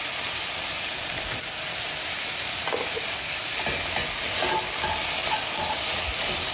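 Diced onion, celery and carrot sizzling steadily in olive oil in a cast-iron Dutch oven as they sweat, while a slotted spoon stirs through them, with a few light knocks of the spoon against the pot.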